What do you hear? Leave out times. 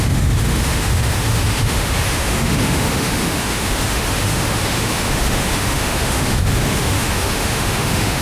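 Thunderstorm: steady heavy rain falling throughout.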